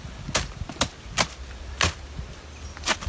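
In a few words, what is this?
machete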